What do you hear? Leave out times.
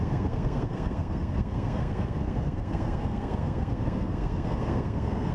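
Motorcycle cruising at steady road speed, its engine running under heavy wind noise on the microphone.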